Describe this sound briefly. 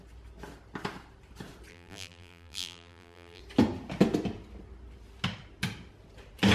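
Scattered clicks and knocks of kitchen items being handled.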